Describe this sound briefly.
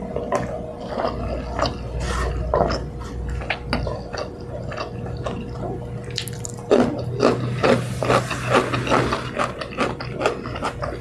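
Close-miked eating sounds: chewing of rice and fried chicken.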